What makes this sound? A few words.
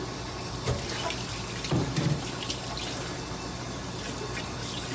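background noise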